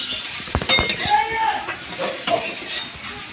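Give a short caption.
A metal spatula stirring and scraping dried tamarind pulp in a metal pan of hot mustard oil, with scattered clinks against the pan and a light sizzle.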